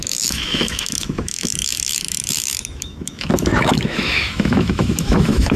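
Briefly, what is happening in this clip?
Spinning reel being cranked in several spells, a mechanical whirring with fine clicks, as a hooked largemouth bass is reeled in to the kayak.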